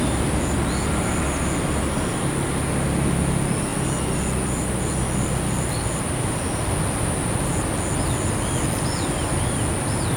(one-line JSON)
{"title": "New Life Correction Center, Lüdao Township - Abandoned Prison", "date": "2014-10-31 07:18:00", "description": "Waves, In the Square, Birds singing, Abandoned Prison\nZoom H2n MS +XY", "latitude": "22.67", "longitude": "121.50", "altitude": "11", "timezone": "Asia/Taipei"}